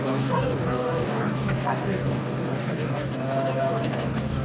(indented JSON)
{
  "title": "Lithuania, Kernave, Festival of Experimental Archaeology",
  "date": "2017-07-08 14:14:00",
  "description": "18th International Festival of Experimental Archaeology „DAYS OF LIVE ARCHAEOLOGY IN KERNAVĖ“",
  "latitude": "54.88",
  "longitude": "24.85",
  "altitude": "106",
  "timezone": "Europe/Vilnius"
}